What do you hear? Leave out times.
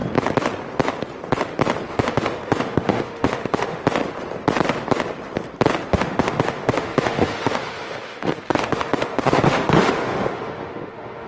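Aerial fireworks shells bursting: many sharp bangs and pops in quick succession.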